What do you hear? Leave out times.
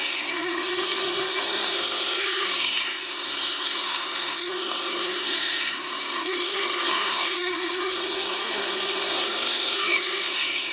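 Table saw running with its blade cutting into a block of 2x4 that is turned on a circle-cutting jig to round it off.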